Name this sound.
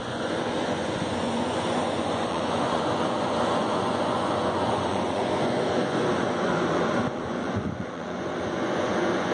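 background noise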